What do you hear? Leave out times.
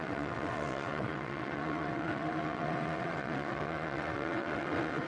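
JR 117 series 100-subseries electric train running, heard from inside the passenger car: the whine of its DC traction motors and gears over the rumble of the wheels.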